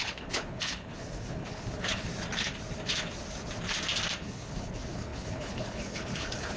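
Aerosol can of matte clear enamel being shaken, its mixing ball rattling fast, then sprayed in several short hissing bursts over the next few seconds.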